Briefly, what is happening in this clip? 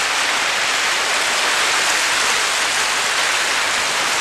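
Steady rushing noise of wind and water, with wind buffeting the microphone.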